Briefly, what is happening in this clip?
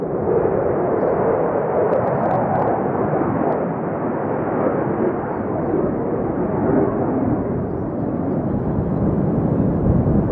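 Jet engine noise from a Sukhoi Su-35 fighter in display flight, heard from the ground as a steady rushing sound.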